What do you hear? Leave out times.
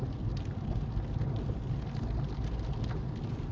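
Rain hitting the windscreen of a small car, heard from inside the moving car as a dense run of fine ticks over a steady low road and engine rumble.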